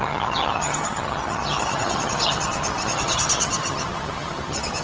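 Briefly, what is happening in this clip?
Baltimore oriole nestlings begging from their hanging nest.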